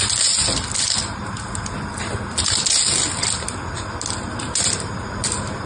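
Knife blade scraping and cutting into a dried bar of soap, with crisp crackling as flakes and shavings break away. The loudest crunches come about half a second in and again around three seconds in.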